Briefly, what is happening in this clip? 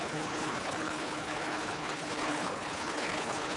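Onboard sound of a radio-controlled model Ju-87B Stuka flying at full throttle: its motor and propeller hold one steady tone, under a constant rush of wind over the airframe.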